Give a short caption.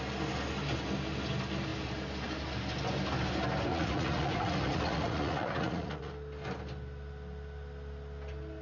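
Cat 279D compact track loader's diesel engine running as the machine moves about.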